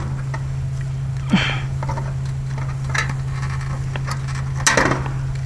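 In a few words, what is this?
clothespin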